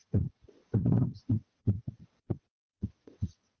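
A man laughing in a string of short, low chuckles, irregularly spaced.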